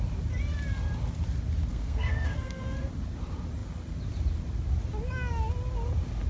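Domestic cat meowing: four separate meows, the third the longest.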